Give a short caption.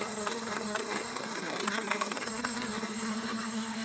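A Diatone 250 quadcopter's four Emax 1806 brushless motors and HQ props buzzing in flight, heard through the onboard camera.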